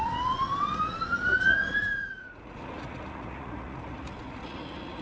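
Ambulance siren wailing, its pitch rising slowly over about two seconds before it cuts off abruptly. It gives way to a steady hum of car engine and road noise.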